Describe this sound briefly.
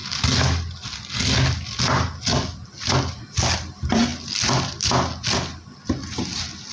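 Kitchen knife chopping spinach leaves on a wooden cutting board.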